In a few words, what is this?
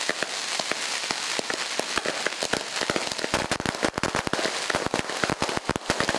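firecrackers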